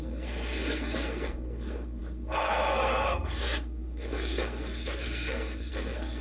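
A person eating: soft breathy exhales and mouth noises while chewing, the loudest breath about two and a half seconds in, over a steady low room hum.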